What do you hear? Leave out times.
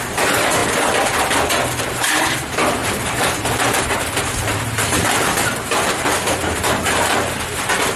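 A chicken making low, repeated clucking calls, with small clicks and knocks scattered throughout.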